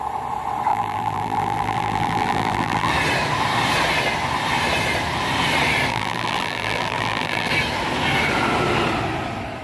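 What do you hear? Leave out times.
Electric InterCity train of double-deck coaches passing close at speed. A steady hum from the rails grows into a loud rush of wheels on rail.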